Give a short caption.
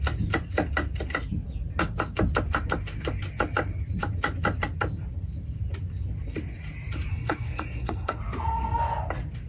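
A cleaver chopping garlic on a wooden chopping block, in quick runs of sharp knocks.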